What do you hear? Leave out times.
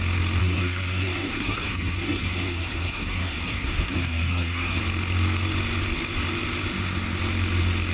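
Racing go-kart engine running hard at speed, heard from on board, its pitch fairly steady with small rises and dips. Wind rushes over the microphone throughout.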